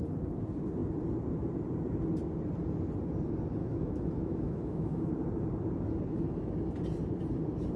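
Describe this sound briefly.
Steady in-flight cabin noise of an Airbus A320 airliner: the even roar of its jet engines and the rushing airflow, with a low hum and a few faint clicks.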